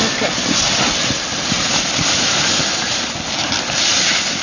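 Gold foil emergency blanket crinkling and rustling as it is unfolded and spread out, with a burst of louder crackling about four seconds in.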